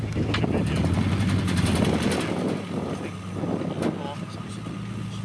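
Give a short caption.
Renault Clio hatchback engine working under load at low revs, the revs swelling and easing off in repeated surges as the car climbs a grassy slope.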